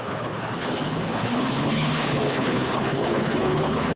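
A motor vehicle's engine running close by on a city street. It comes up about a second in, and its note rises gently as it pulls away, over steady traffic noise.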